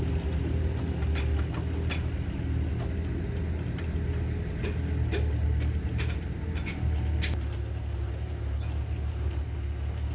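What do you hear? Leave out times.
Hyundai 60-9 mini excavator's diesel engine running under load as it digs and dumps soil with its bucket, with a string of sharp knocks.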